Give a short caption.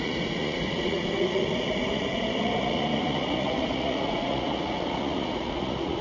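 Tsukuba Express electric train pulling out of an underground station: its traction motors give a whine of several tones that climbs steadily in pitch as it accelerates, over a steady hum.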